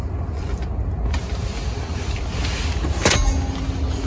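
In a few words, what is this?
glovebox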